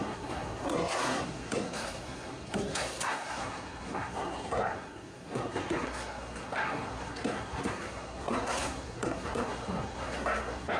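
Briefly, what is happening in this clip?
Thin sheet steel being worked by hand.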